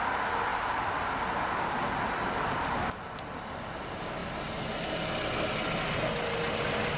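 First-generation Ford Mondeo running on the road: it drives up, and after an abrupt change about three seconds in, its engine idles close by, growing louder.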